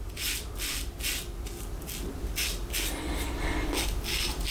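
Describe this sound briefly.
Double-edge safety razor (Focus Tritok Concave, aluminium, with a Gillette 7 O'Clock Super Platinum blade) scraping through lathered stubble in a quick run of short strokes, the blade rasping on each pass. This is the first pass of the shave.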